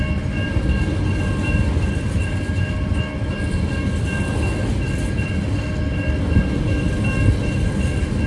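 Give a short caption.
Freight train's container wagons rolling past a level crossing: a steady heavy rumble and clatter of wheels on rail.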